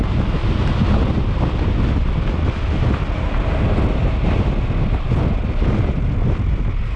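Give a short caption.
Honda ADV 350 scooter's single-cylinder engine running while riding, with wind buffeting the microphone throughout.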